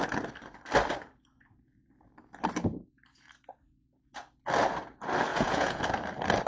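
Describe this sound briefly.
Things being handled: bursts of rustling and clatter broken by sharp thumps.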